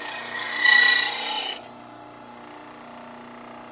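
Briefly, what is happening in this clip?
A bowl gouge held in a sharpening jig is ground on a bench grinder wheel.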